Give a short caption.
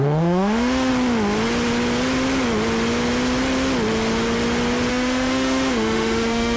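Ferrari F8 Tributo's twin-turbo V8 heard from inside the cabin on a launch-control run. The engine note climbs hard through five quick upshifts.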